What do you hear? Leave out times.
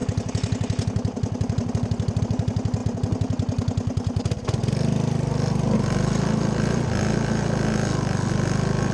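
Three-wheeler ATV's engine running as it drives across rough grass.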